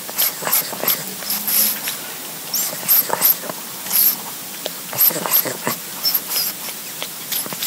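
Pug puppy snuffling and breathing faintly through its short nose, with small irregular mouth clicks as it mouths a person's arm.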